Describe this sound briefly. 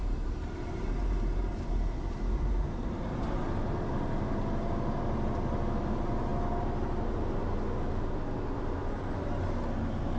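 Peterbilt 389X heavy tow truck's diesel engine running steadily, heard from inside the cab.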